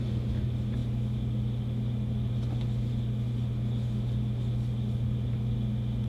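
Steady low electrical hum with a faint higher whine above it, unchanging: the constant background noise of the room or the recording equipment.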